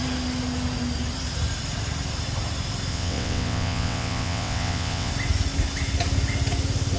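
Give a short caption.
An engine running steadily, with a low rumble and a constant hum.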